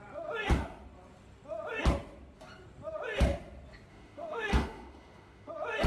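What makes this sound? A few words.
heavy bag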